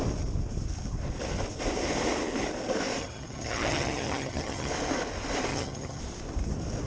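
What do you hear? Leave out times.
Wind buffeting the microphone during a fast downhill run, mixed with the hiss and scrape of edges carving packed snow.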